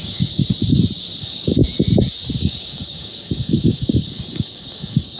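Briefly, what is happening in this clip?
Steady high-pitched chorus of insects.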